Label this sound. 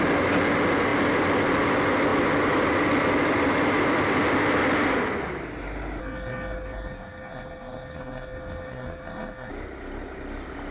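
excavator engine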